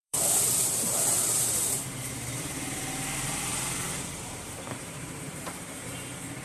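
Hands and a tailor's long scale and L-square sliding over cloth on a cutting table, with a few light knocks as they are set down, over a steady low background hum.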